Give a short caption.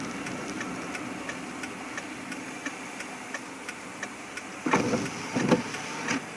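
Car engine idling with steady low cabin noise, broken by scattered, irregular sharp taps.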